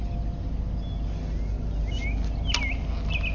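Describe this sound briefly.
Small birds chirping in short, repeated calls over a steady low rumble.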